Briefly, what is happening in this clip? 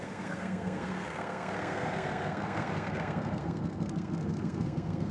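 Stock car's engine running laps around a short oval track.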